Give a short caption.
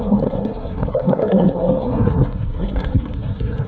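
Muffled underwater water noise picked up by a submerged action camera: a steady low rumble and gurgle of moving water.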